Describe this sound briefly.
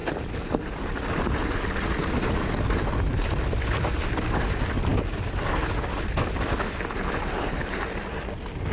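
Wind rushing over the microphone as a mountain bike rides a dirt singletrack, with the tyres rolling on dirt and frequent clicks and rattles from the bike going over bumps.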